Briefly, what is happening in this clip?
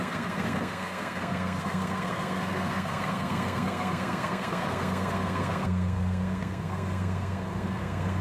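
Kubota DC-70 crawler combine harvester running under load while cutting and threshing rice. Its diesel engine gives a steady deep hum, with a dense mechanical whir from the cutting and threshing works over it, shifting abruptly a few times.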